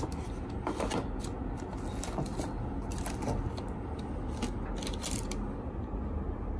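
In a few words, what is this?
plastic bag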